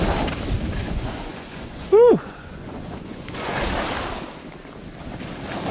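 Wind buffeting an action camera's microphone while skiing downhill, with the rushing hiss of skis on snow swelling and fading with each turn. About two seconds in, one brief loud squeak rises and falls in pitch.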